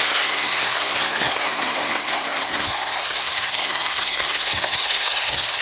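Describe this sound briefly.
Motorised brick-built model ET 403 train rolling along plastic toy track.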